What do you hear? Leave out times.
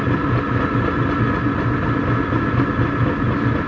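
Engine idling steadily: a low, evenly pulsing hum with faint steady high whines above it.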